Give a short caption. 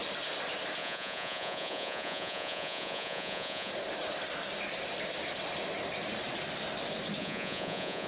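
A large group of children making rain with their hands.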